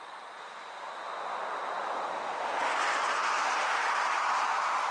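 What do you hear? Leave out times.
A vehicle passing on the road.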